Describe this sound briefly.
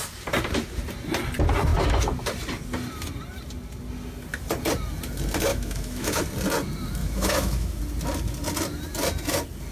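A Chalk Couture adhesive silk-screen transfer being peeled off a window pane and handled, making irregular clicks and taps against the glass and frame.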